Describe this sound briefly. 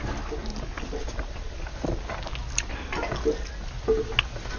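Eating sounds: fingers squishing and mixing rice and curry on a steel plate, with wet chewing and lip smacks, a run of small irregular clicks and smacks.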